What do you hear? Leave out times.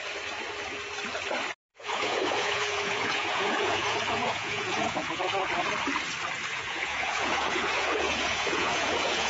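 River water rushing and trickling steadily.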